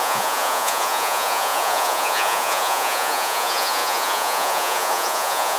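Steady outdoor background hiss with faint bird chirps about halfway through.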